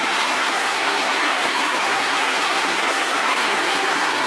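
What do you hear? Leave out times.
Steady, even rush of flowing water, like a fast stream, with no breaks or changes.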